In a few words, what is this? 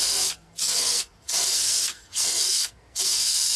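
airbrush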